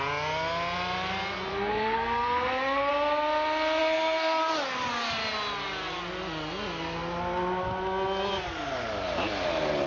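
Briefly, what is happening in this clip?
Two-stroke petrol engine of a 1:5-scale FG RC Beetle.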